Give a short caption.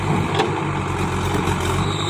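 JCB 3DX backhoe loader's diesel engine running steadily while the backhoe works, with scattered knocks and scrapes as the bucket digs through stony soil.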